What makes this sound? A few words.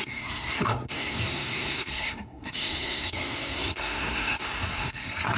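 drill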